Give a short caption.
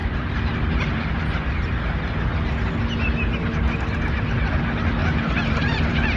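Large mixed flock of shorebirds and waterbirds calling together: a dense, continuous chatter of many short overlapping calls over a steady low rumble.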